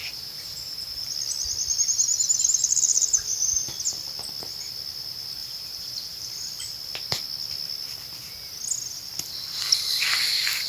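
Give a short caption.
Insects singing in a faint, steady high-pitched trill.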